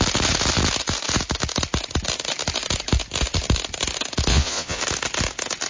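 Ground fountain firework going off: a dense, irregular run of sharp crackling pops, many a second, with a heavier pop right at the start.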